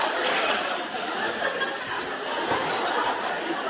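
Theatre audience laughing, the laughter slowly dying down.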